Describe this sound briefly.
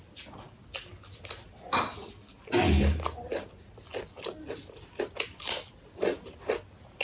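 A person chewing and biting food close to the microphone, with crunchy bites of raw cucumber among mouthfuls of rice and curry.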